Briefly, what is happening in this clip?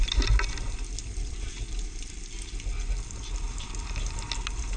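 Handheld camera noise over a steady low rumble.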